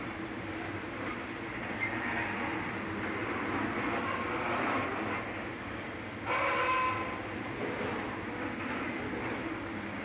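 Steady industrial machinery running while granular material pours in spurts from a chute into a woven bulk bag, with a low hum under the rushing hiss. About six and a half seconds in comes a brief, louder, high screech.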